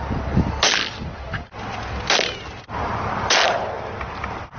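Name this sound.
rifle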